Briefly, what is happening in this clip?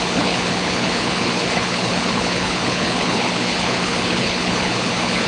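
Syringe assembly machinery running: a steady, even hiss with a faint low hum, unchanging, with no separate strokes or clicks.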